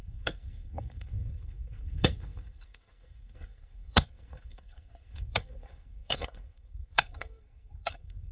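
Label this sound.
knocking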